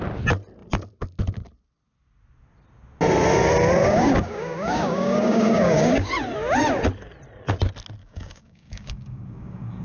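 Onboard audio of a 5-inch FPV freestyle quadcopter, an Armattan Chameleon Ti on T-Motor F40 III 2306 2400 kV motors. It opens with sharp knocks and scrapes as the quad strikes concrete and rocks, and the motors cut out briefly. They then whine back up, the pitch sliding up and down with the throttle, before more knocks as it crashes again and ends in a low steady hum.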